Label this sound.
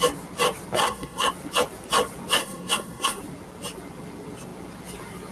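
pencil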